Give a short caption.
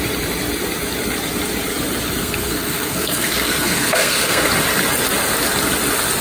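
Oil faintly sizzling in an electric skillet as shredded-yam and shrimp patties fry over medium heat.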